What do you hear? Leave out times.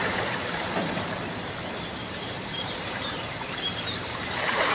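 Gentle lapping of shallow lake water against the shore and reed stems.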